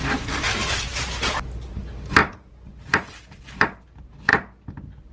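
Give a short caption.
Chef's knife chopping green onion, Korean zucchini and onion on a wooden cutting board.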